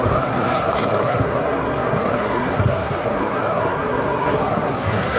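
Steady engine drone from a portable fire pump running to feed a forest-firefighting hose line. Near the end a tone begins to glide downward.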